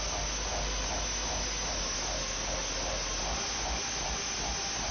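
Festival main-stage sound system heard through an overloaded phone microphone: a loud, distorted hiss with a faint repeating pulse and a steady low rumble beneath.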